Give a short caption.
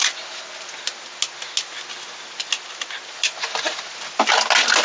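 Small screwdriver clicking and scraping in the screws of a ThinkPad X1 Carbon laptop's bottom cover, in quick irregular ticks.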